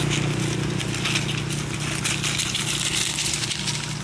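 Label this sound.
vehicle engine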